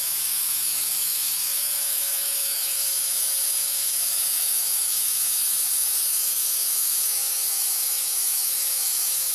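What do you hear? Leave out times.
Electric angle grinder fitted with a cloth buffing pad, running steadily while it buffs a chrome motorcycle muffler with metal polish.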